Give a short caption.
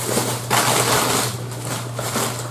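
Thin plastic takeout bag being handled and crinkled.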